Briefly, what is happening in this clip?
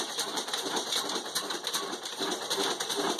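Old 28 HP black desi stationary engine, a Ruston Hornsby-type single-cylinder diesel, running steadily with a rhythmic chug. It is under load, driving a stone flour mill through flat belts and a line shaft.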